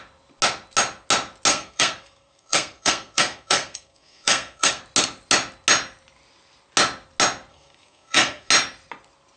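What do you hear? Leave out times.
Blacksmith's hand hammer striking a red-hot steel coat-hook blank on an anvil. The sharp, briefly ringing blows come in quick runs of a few at a time, with short pauses between runs and a longer pause about half way.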